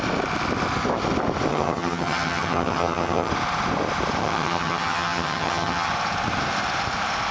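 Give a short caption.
Case 2090 tractor's six-cylinder diesel engine running steadily under load as it pulls a field cultivator through the soil, with wind buffeting the microphone in gusts.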